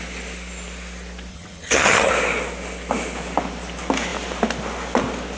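A loud breath, sniff-like, about one and a half seconds in, followed by a handful of light footsteps on the stage floor, roughly half a second apart, in an otherwise quiet theatre.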